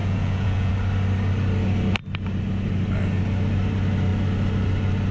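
Polaris Ranger side-by-side's engine running at a steady pitch, heard from on board, with a brief break in the sound a little over one and a half seconds in.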